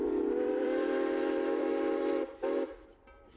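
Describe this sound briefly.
Steam locomotive Nevada Northern 81 working past, with a constant low rumble and a run of sharp chuffs and clanks.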